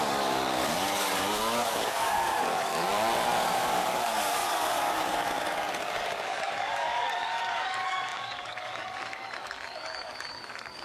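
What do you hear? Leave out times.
An unconverted two-stroke chainsaw running on hemp fuel, revved up and down over and over, its pitch rising and falling.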